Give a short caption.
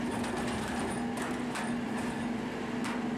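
Rear-loader garbage truck (2014 Isuzu chassis, New Way Diamondback body) standing and running with a steady hum.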